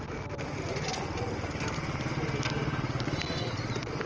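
Small engine of a mini pocket bike running steadily, getting a little louder about two and a half seconds in.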